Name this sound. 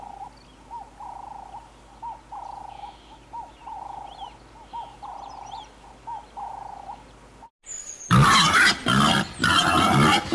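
wild animals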